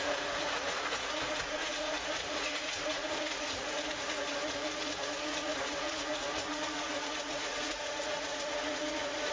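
Small single-serve personal blender running at full speed with a steady whine, crushing ice cubes in green juice, with a constant grinding clatter of ice.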